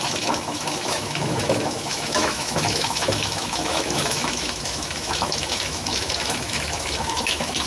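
Chicken pieces sizzling in a metal wok, with tongs scraping and clicking against the pan now and then as they are turned.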